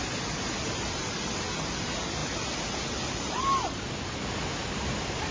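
Steady rush of a river and its waterfall, with a brief high call rising and falling about three and a half seconds in.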